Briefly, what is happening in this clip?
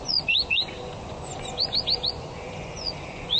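Great tit calling.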